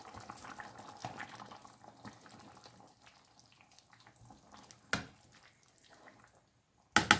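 Stew of beef and potatoes simmering in a frying pan, a steady popping of small bubbles that dies away after about three seconds. Then a spoon stirring it, with a short knock about five seconds in and a louder brief clatter near the end.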